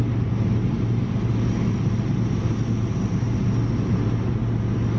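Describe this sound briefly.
Lockheed C-130B Hercules's Allison T56 turboprop engines idling on the ground.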